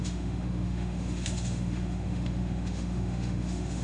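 A steady low hum, with faint scattered clicks from a spoon and fingers working a thick yogurt-and-spice marinade in a glass bowl.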